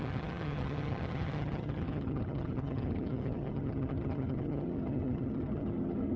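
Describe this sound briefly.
Yamaha sportbike's inline-four engine heard onboard at track pace: revs fall and climb through the corners.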